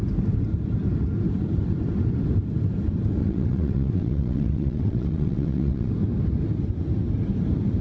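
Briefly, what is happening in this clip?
Cabin noise inside a Boeing 737-700 rolling down the runway just after landing: a steady low rumble of the engines and the airframe rolling on its wheels.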